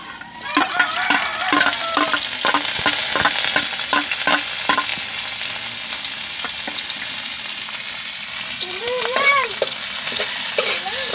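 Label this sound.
frying food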